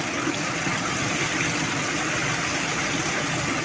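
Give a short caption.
Mountain river rushing over boulders in small cascades and waterfalls: a steady, dense rush of water.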